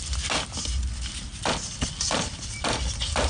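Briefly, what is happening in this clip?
Two whole scad being turned and rubbed with salt by a gloved hand in a stainless steel bowl: irregular clicks and knocks of fish and hand against the metal bowl, over a low rumble.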